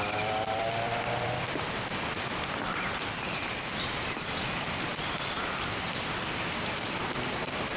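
Open wood fire crackling, with scattered small pops over a faint steady hiss, and faint birds chirping. A low hum with several stacked tones, its pitch rising slightly, fades out about a second in.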